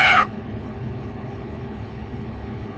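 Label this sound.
child voice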